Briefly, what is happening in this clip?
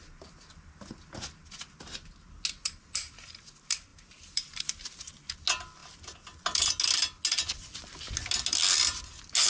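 Ratchet wrench with an Allen socket clicking in quick runs as the front brake caliper bolts are loosened.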